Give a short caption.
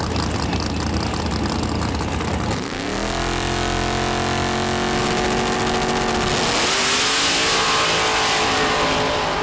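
Drag car engines at the starting line running with a deep steady drone and a thin high whine.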